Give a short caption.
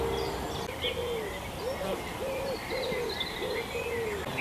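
Birdsong outdoors.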